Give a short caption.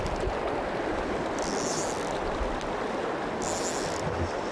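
Steady rushing of a fast-flowing river, an even wash of water noise.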